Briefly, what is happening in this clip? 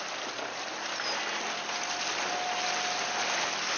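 Wind rushing over the microphone and water noise from a boat moving on open water, slowly growing louder.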